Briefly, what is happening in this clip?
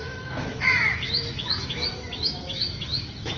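Birds calling.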